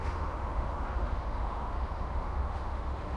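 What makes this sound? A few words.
ambient noise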